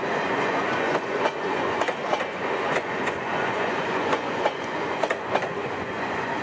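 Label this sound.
train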